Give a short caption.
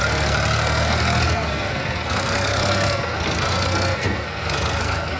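Sonalika DI-750 tractor's diesel engine running steadily as it pulls a trailer loaded with soil across loose dirt.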